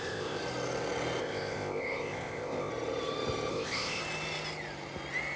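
Electric motor and gearbox of an eight-wheeled RC rock crawler truck whining as it crawls over rock. The whine's pitch rises and falls several times with the throttle.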